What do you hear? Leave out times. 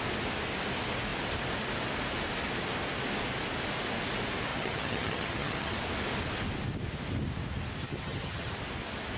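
Steady rush of a wide waterfall pouring over a rock ledge into a pool.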